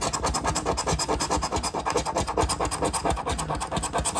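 A coin scraping the coating off a scratch-off lottery ticket in rapid, even back-and-forth strokes.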